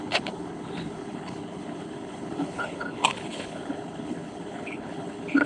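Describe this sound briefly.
Glass bottle and paint tool being handled on a wooden table: a few small clicks and taps.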